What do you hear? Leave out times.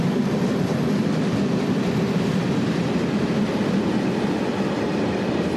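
Wagons of a mixed freight train passing close by at speed, with a loud steady rolling rumble of wheels on rails.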